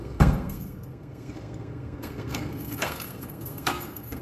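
Front door being shut and locked with keys: a thump about half a second in, then several metallic clicks and key rattles at the lock.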